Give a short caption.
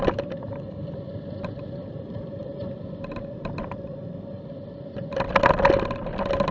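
Sound picked up by a submerged underwater camera: a steady hum over a bed of water noise.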